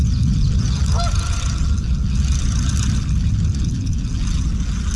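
Low wind rumble on the microphone, with a single short honk about a second in that rises in pitch and then holds briefly.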